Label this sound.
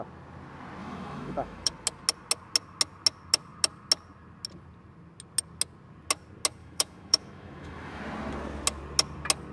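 wrench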